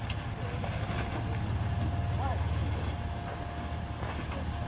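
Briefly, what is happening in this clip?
Lifted pickup truck's engine running low and slow under load as it crawls over granite boulders, its note swelling and easing with the throttle. A thin steady whine runs through it, and there are scattered knocks of tyres and chassis against rock.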